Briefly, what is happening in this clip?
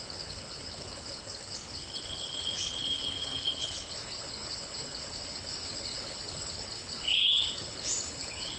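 Steady high, pulsing insect chorus with scattered chirps and calls of small birds.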